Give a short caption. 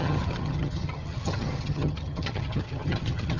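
Metal car trailer rattling and clanking: many irregular knocks and rattles over a low rumble.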